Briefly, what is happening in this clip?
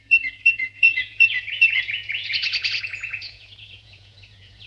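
Birds chirping: a run of short, high, repeated chirps.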